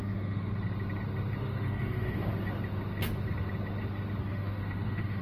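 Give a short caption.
Industrial overlock machine running steadily while sewing a picot edge on fabric: a continuous motor hum with a faint fast ticking from the stitching mechanism.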